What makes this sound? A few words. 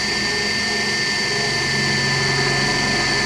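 cordless drill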